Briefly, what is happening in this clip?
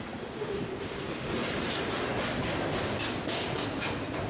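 CSX double-stack intermodal freight cars rolling past close by, their wheels clattering over the rail joints in a steady, loud rumble, with brief high wheel squeals now and then.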